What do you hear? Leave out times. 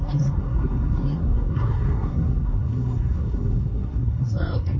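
Steady low rumble of a car's engine and tyres heard from inside the cabin while driving, with talking over it.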